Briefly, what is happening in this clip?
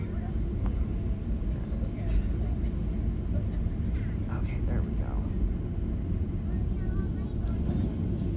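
Boeing 737-700 cabin while taxiing: a steady low rumble of the CFM56-7B engines at taxi power and the airframe rolling over the taxiway, heard through the cabin wall.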